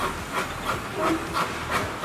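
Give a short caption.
Puffing Billy narrow-gauge steam tank locomotive working past with a train.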